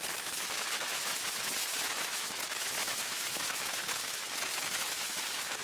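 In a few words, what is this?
wind noise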